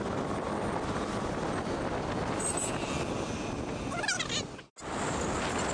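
Wind rushing over the microphone with engine and road noise from a moving two-wheeler in traffic. A brief warbling tone sounds about four seconds in, and the sound cuts out for an instant just after.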